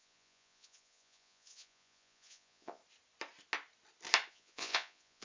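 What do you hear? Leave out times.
A chef's knife slicing an onion half on a cutting board.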